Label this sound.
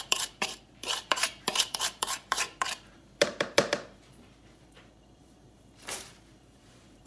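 spoon scraping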